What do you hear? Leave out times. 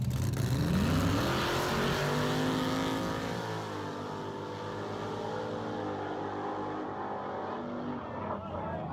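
Drag-race car engines revving hard, the pitch climbing and falling.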